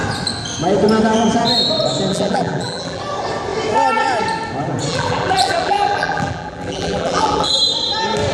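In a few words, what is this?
buzzer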